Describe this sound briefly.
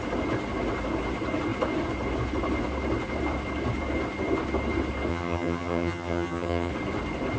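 Zanussi front-loading washing machine's drum turning through a tumble phase of the wash cycle, laundry and sudsy water sloshing inside over a steady high motor whine.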